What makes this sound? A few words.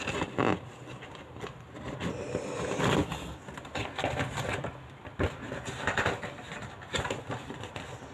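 paper handling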